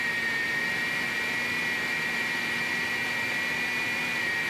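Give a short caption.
Electric food chopper's motor whirring steadily as it minces boneless fish with onion, green chillies and coriander.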